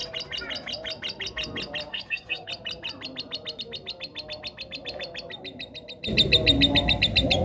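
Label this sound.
lovebird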